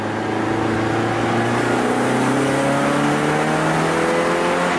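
Car engine heard from inside the cabin, accelerating hard through a gear with its pitch rising steadily. The car is being tested for an intermittent choking misfire under load.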